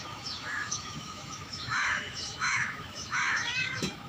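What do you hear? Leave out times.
A kitten mewing now and then, among many birds chirping.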